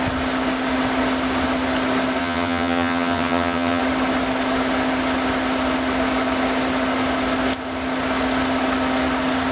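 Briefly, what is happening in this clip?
Toyota 1SZ-FE 1.0-litre four-cylinder engine idling with a steady hum while its idle speed is adjusted. It is misfiring slightly because a sensor connector on the air filter box is left unplugged.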